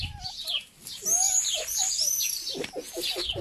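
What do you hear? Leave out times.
Red foxes vocalizing over food they pass to each other: a long run of high, chirping whines and quick trains of short squeaks, the foxes' begging and food-offering calls. A few dull low bumps sound in between.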